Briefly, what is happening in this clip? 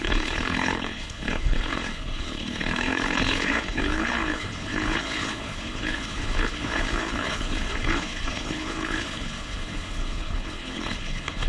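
A 250 SX dirt bike's engine revving up and down under racing throttle, with clatter and several sharp knocks from the bike over rough ground.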